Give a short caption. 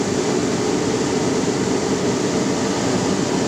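Ring spinning frame running: spindles and drafting rollers making a steady, loud whir with no change in pitch or level.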